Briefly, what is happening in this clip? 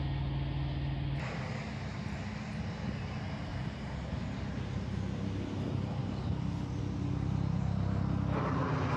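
Engine and road noise inside a moving truck's cab.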